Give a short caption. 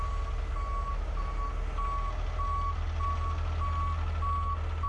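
A heavy tow truck's back-up alarm beeping at an even, steady rate over the low, steady running of a heavy diesel truck engine.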